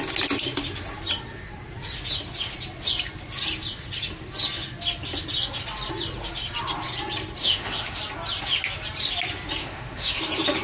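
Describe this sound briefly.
Caged Fischer's lovebirds.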